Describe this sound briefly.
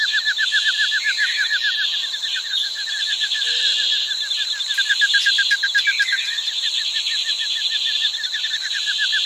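Outdoor nature ambience.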